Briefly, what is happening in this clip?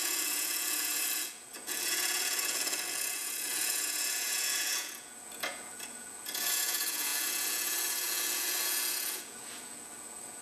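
Gouge making draw cuts into a cross-grain wooden handwheel blank spinning on a wood lathe at about 1400 RPM.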